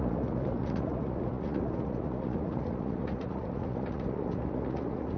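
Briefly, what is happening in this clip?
Wood logs burning in a fireplace: a steady low rumble of flames with scattered sharp crackles and pops.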